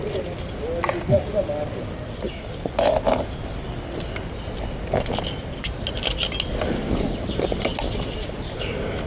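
Metal climbing gear clinking and clicking: a quickdraw's aluminium carabiners rattling against each other and the bolt hanger as it is handled and unclipped, in a quick run of clinks with one sharp click near the end.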